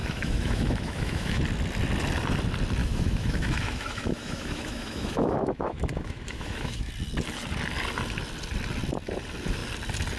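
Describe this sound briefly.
Wind rumbling on a mountain bike rider's camera microphone while riding downhill, with the tyres rolling over a dirt trail and scattered knocks and rattles from the bike over bumps.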